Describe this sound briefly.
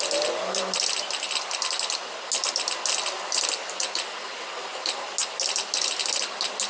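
Gamakay LK67 mechanical keyboard: a few scattered single key clicks.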